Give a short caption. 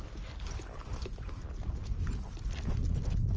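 Horses walking, their hooves clip-clopping on a grassy trail, heard from the saddle.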